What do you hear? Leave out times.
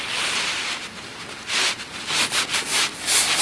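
Dry leaf litter rustling and crunching in irregular bursts as a thin metal tarp stake is pushed by hand into the forest floor.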